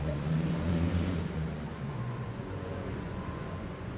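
Street traffic: a vehicle engine running close by gives a steady low hum, louder in the first couple of seconds and then easing, under the general noise of a busy street.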